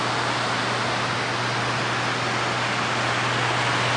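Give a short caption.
Ocean surf breaking and washing up a sandy beach, a loud steady rushing noise.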